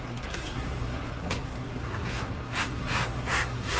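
Fingers raking through silica gel crystals in a plastic tray: faint gritty scratching and rustling, with several short rustles, most of them in the second half.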